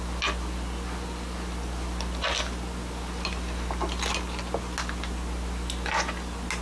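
King crab leg shells being cracked and picked apart by hand: scattered short sharp cracks and clicks, about eight over the stretch, over a steady low hum.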